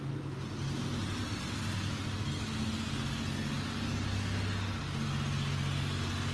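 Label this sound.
vehicle engine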